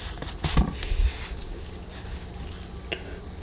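Soft rustling and scratching of yarn as a metal yarn needle is pushed and drawn through crochet stitches to sew the headband's ends together, loudest about half a second in, over a faint steady hum.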